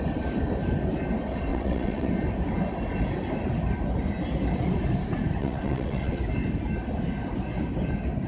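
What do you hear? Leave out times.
The empty cars of a freight rock train rolling steadily past over a road crossing. There is a continuous rumble of steel wheels on the rails, with short clacks from the wheels running over the rail joints.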